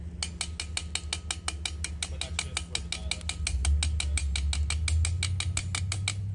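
Rapid, even mechanical clicking, about six clicks a second, that runs for about six seconds and then stops. A steady low hum lies underneath and grows louder about halfway through.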